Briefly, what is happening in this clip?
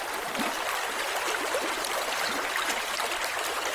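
Snowmelt mountain stream flowing steadily: a constant rushing babble with many tiny splashes.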